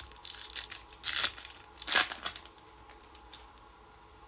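Topps trading-card pack wrapper being torn open and crinkled in the hands, several rustling bursts over the first two and a half seconds, the loudest a little after two seconds in.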